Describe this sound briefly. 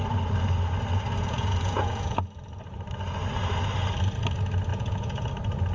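Steady, loud rumble of a ride through town streets, heard from a camera on the moving vehicle.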